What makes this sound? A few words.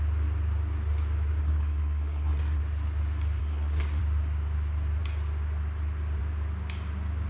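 caulking gun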